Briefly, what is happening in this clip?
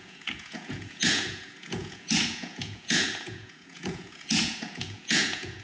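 Hand-turned working model of a Corliss steam engine, its trip valve gear clicking as the valves snap open and closed.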